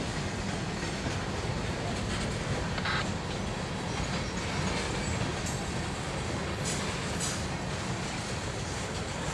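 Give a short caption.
Freight train cars (tank cars, boxcars and covered hoppers) rolling past close by: a steady rumble and clatter of steel wheels on rail, with a few brief sharp high sounds scattered through.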